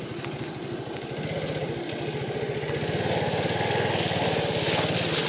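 Small motorcycle engine running at low speed as the bike approaches, growing steadily louder. Near the end dry reeds rustle and crackle under the wheels.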